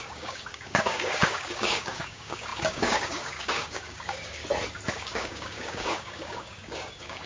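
Water splashing in a swimming pool as a Labrador retriever swims with a ball in its mouth and a man swims near it: irregular splashes, loudest about a second in.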